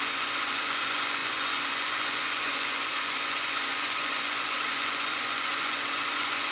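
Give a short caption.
Vertical band saw running steadily while cutting steel, a constant motor and blade whine.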